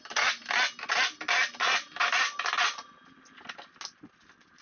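Cordless impact wrench hammering in a quick series of short bursts, tightening the bolts of a snow-plow blade's scraper bar. The bursts stop about three seconds in, leaving a few small clicks, and one more burst comes at the very end.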